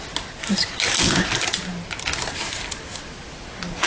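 Plastic spatula scraping and knocking against a mixing bowl as thick fudge mixture is scraped out, in short, irregular clicks and scrapes, the loudest a little over a second in.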